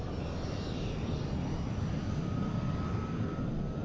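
Jet Provost's single Viper turbojet running at taxi power, a loud steady rush of jet exhaust with a thin high whine. A fainter steady whine comes in about halfway through.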